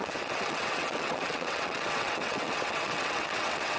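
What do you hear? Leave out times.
Suzuki Burgman 650 maxi-scooter's parallel-twin engine running at a steady cruise, mixed with a constant rush of wind and road noise over the microphone.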